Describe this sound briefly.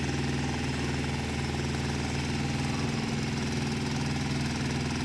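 Engine of a small self-contained movable backhoe running steadily while its hydraulic arm digs soil.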